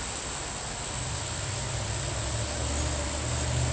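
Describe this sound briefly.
A distant engine drone over a steady outdoor hiss.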